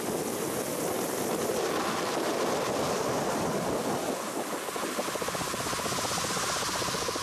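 Motorboat's outboard engine running at speed, with rushing water and wind noise; about halfway through a fast, even pulsing from the engine comes through more clearly.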